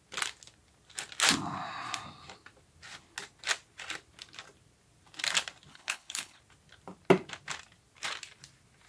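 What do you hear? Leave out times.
Small metal parts of a flint-wheel sparker clicking and scraping under the fingers as it is reassembled.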